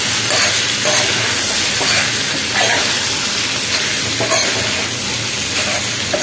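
Vegetable poha sizzling in a steel kadhai while a spatula stirs it, with a steady hiss and a scrape of the spatula against the pan every second or so.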